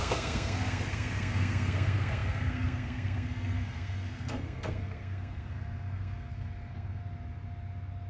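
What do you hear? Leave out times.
Chichibu Railway Deki 108 electric locomotive and its 12-series coaches running past with a heavy rumble and repeated clacks of wheels on the rails. The sound swells.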